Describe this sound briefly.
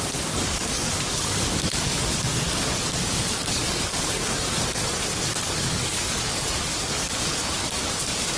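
Steady rain with thunder.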